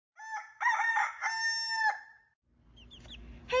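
A rooster crowing once: a call of about two seconds that breaks up at first, then rises into a long held note and trails off.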